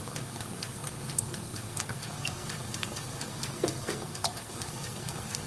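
Thick coconut-milk curry simmering in a pan, bubbles bursting as irregular small pops and clicks, several a second.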